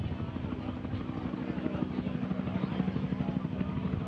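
A steady low hum with a fast, rough buzz and faint background murmur, the open line of a launch-commentary audio feed between calls.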